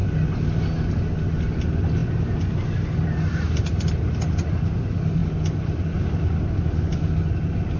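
Boat engine idling steadily with a low hum, with a few faint ticks over it.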